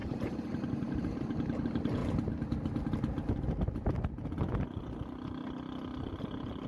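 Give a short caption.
Motorcycle engines running steadily.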